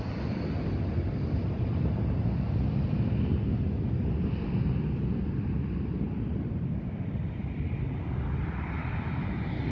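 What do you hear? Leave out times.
Jet airliner passing low overhead on its landing approach.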